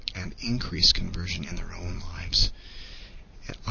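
A man talking; his words are not made out.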